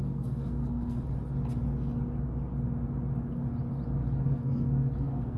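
A distant motor running steadily: an even, low hum with some low rumble under it.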